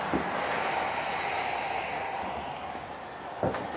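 A steady rushing noise that swells over the first couple of seconds and then fades, with a faint knock near the start and another near the end.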